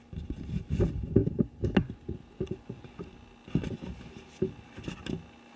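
Handling noise from the camera being moved and reframed: irregular low thumps and rubbing, with a few sharper clicks around one and a half seconds in and again near three and a half seconds in.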